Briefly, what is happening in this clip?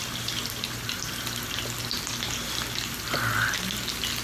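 Meat sizzling on a tabletop Korean barbecue grill: a steady hiss dotted with many small crackles.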